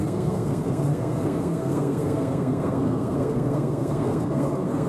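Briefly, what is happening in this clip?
Electric commuter train running across a railway level crossing.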